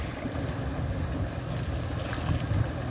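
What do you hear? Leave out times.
Water rushing steadily out of a culvert into a small irrigation canal, with wind rumbling on the microphone.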